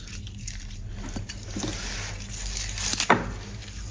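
Hands handling a raw sea bass in a ceramic bowl, rubbing in marinade and pushing in scallions: soft handling noises with small clicks and one sharp tap about three seconds in, over a steady low hum.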